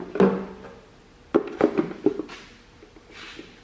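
A 5/8 wrench clinking and knocking on metal while a brass fuel fitting is snugged into a tractor carburetor. There is a sharp knock at the start and another just after, then a quick cluster of metallic knocks about halfway, followed by softer scraping.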